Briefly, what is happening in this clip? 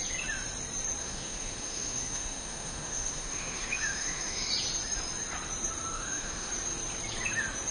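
Outdoor insect chorus trilling in steady high tones.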